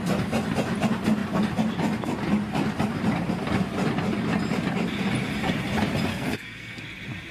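Steam locomotives moving slowly past close by: rapid, evenly spaced beats over a steady low rumble. Near the end the sound cuts off abruptly, leaving a fainter steady hiss.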